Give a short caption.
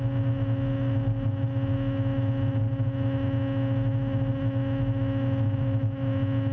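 Stumpmonster tracked stump destroyer (400-plus hp) running as its rotating head planes a Sitka spruce stump into chips.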